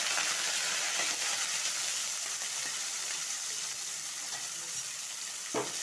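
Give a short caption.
Curry leaves, crushed garlic and chopped shallots sizzling in hot oil in a metal kadai.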